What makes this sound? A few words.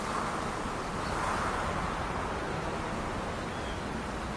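ambient noise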